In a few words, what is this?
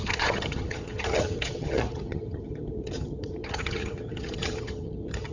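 candy wrapper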